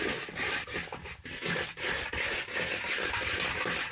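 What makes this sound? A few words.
stirring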